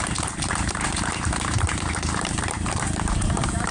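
A small crowd applauding: many hands clapping in a dense, uneven patter that dies away near the end.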